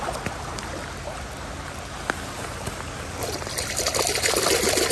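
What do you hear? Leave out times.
Steady wash of rain falling on a river and the current flowing.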